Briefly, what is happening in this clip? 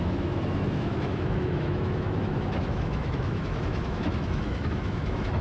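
Steady low tractor-engine drone heard from inside a cab.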